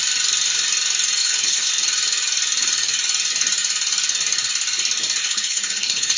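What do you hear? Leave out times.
Atomlab Pimplite rear hub freehub on a Spank Stiffy 40Al wheel, its pawls clicking in a loud, fast, even ratchet buzz as the spun wheel coasts.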